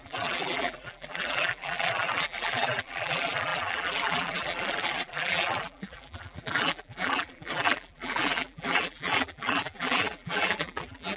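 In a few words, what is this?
sponge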